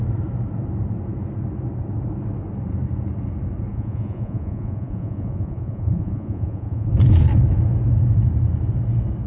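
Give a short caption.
Steady low road and engine drone of a car being driven, heard from inside the cabin.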